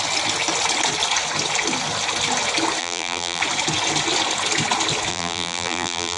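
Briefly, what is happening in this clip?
Water pouring and splashing steadily into a koi pond, with the small splashes of koi at the surface.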